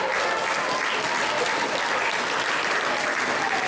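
Audience applauding, a steady mass of handclaps with a few voices mixed in.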